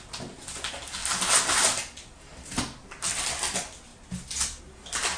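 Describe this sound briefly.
Cardboard box of trading-card packs being opened and the packs and cards handled: irregular rustling, crinkling and sliding of card stock and wrappers.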